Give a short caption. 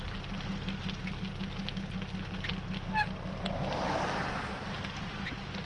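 Idling engines of a Chevrolet pickup truck and a queue of stopped cars.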